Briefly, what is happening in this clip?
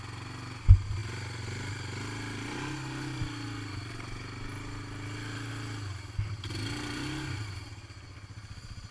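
ATV engine running at low speed over a rough, muddy trail, rising briefly in pitch a couple of times. Sharp knocks and clatter from the machine jolting over ruts come and go.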